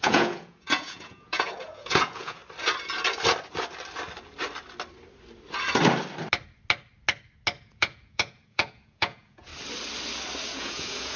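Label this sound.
hammer drill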